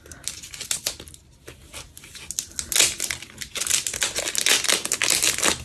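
Die-set packaging crinkling and rustling as hands pull the sleeve open: a few scattered crackles at first, then dense, rapid crinkling from about halfway through.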